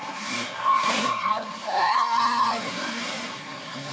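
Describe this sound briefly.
Monster truck engines at an arena show.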